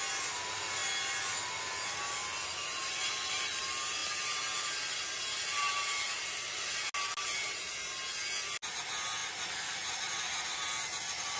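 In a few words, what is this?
power tool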